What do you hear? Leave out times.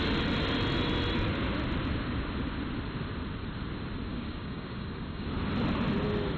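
RC model plane's motor and propeller whining at a steady pitch.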